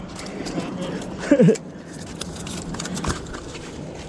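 Spinning reel and rod handled as a hooked fish is reeled up: scattered light clicks and handling noise. A short rising-and-falling vocal exclamation comes about one and a half seconds in.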